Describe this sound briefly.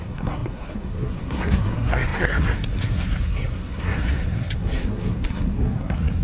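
Wind buffeting the camera microphone on a sailboat's deck as a steady low rumble, with scattered small knocks and rustles of rope being handled at the boom.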